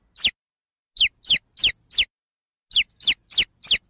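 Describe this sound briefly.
Chicks peeping: loud, short calls that each fall in pitch, in quick runs of two to five.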